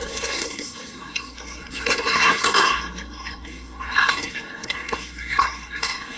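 Almond milk poured from a metal measuring cup into a stainless steel mixing bowl onto raw eggs, splashing in two pours. After that come a few short splashes and drips as more liquid goes in, with a sharp clink about five seconds in.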